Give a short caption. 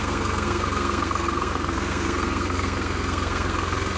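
Swaraj 735 FE tractor's three-cylinder diesel engine running steadily as the tractor drives along on steel cage wheels.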